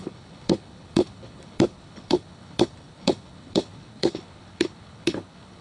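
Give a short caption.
Hammer striking the top of a thin bamboo stake, driving it into dirt ground: many sharp separate knocks in runs.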